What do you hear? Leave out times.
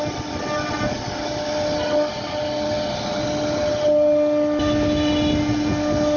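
CNC router spindle whining at a steady high pitch while its bit cuts into a wooden panel, with a hiss of cutting and chips underneath. The sound drops out briefly several times and picks up again.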